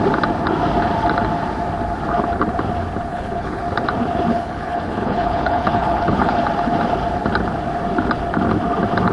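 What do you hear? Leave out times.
Wind rushing over a hang glider in flight and its keel-mounted camera, with irregular buffeting in choppy air and a steady high tone running underneath.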